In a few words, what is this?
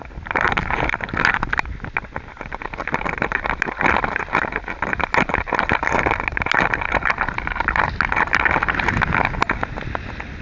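skis on snow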